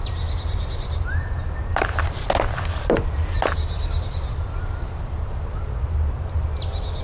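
Forest ambience: birds chirping over a low steady rumble, with four sharp knocks about half a second apart around two to three seconds in.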